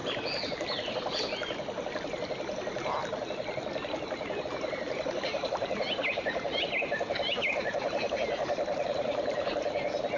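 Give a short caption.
Bengal cat purring steadily close up while rubbing against a person in an affectionate greeting.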